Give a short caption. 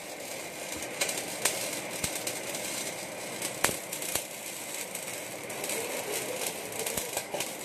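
MIG (GMAW) welding arc on a 6-inch schedule 40 black iron pipe, a steady crackle with scattered sharp pops.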